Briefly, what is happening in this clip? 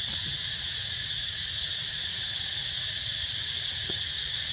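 Steady, unbroken high-pitched drone of a forest insect chorus, with a low rumble underneath.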